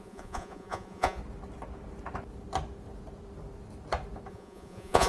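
Screwdriver driving small screws into the plastic needle assembly of a Keurig K10 brew head: scattered light clicks and ticks of metal on plastic, with a couple of louder knocks near the end.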